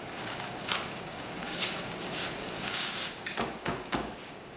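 Fabric rustling and scratchy rasps as a recliner's backrest canvas is pulled tight and pressed onto hook-and-loop fasteners, loudest about three seconds in, followed by two or three dull pats on the canvas near the end.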